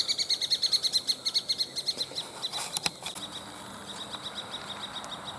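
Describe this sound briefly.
White-plumed honeyeater calling.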